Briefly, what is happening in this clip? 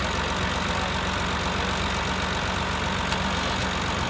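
Tractor diesel engines, a Massey Ferguson 260 nearest, idling steadily.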